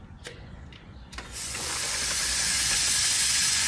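A few light clicks, then compressed air hissing steadily from a compressor's air chuck into a fat-bike tire's valve, growing louder after it starts about one and a half seconds in. The tire is being inflated to push its bead out onto the rim.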